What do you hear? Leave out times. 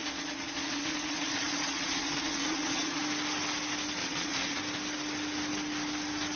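Wood hammer mill line running: continuous steady machinery noise from the mill, its cyclone and the motor-driven rotary discharge valve.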